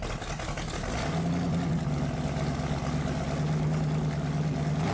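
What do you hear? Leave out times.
Boss Hoss motorcycle's V8 engine running loud and uneven.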